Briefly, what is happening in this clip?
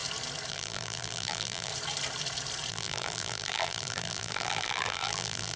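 Kitchen tap running steadily into a sink.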